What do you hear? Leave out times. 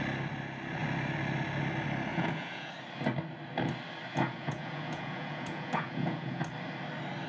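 1966 Philco valve television set humming through its speaker, with sharp clicks as its front-panel knobs are turned.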